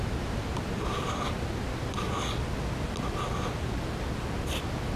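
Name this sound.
computer mouse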